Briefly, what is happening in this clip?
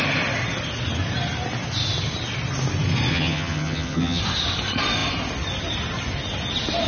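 Insects droning steadily at a high pitch, with a few faint rustles and short calls over the drone.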